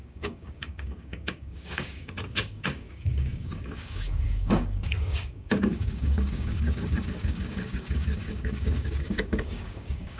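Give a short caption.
Handling noise from the opened flat-screen TV set: scattered light clicks, taps and scratches.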